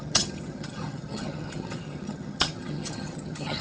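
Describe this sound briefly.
Close-up eating sounds: a plastic fork clicking and scraping on a plate as spaghetti is twirled and lifted.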